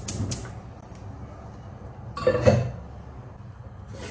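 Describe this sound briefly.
Kitchen handling sounds as a stainless steel pot of water is readied for pasta on a gas hob.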